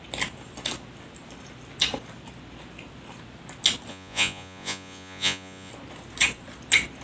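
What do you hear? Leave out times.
Crunchy chewing of a raw cabbage leaf and chili eaten with pork laab.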